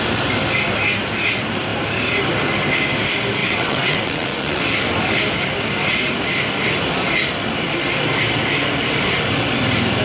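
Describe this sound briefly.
Motor-driven wood lathe running while a hand-held turning chisel cuts into spinning timber: a steady scraping, rasping cut over the machine's running noise.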